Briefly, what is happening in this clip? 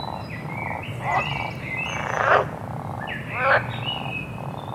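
Wild forest calls.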